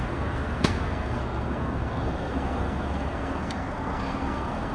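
City street traffic noise heard while riding a bicycle, a steady wash of sound with a low vehicle rumble fading early on. A single sharp click comes about a second in.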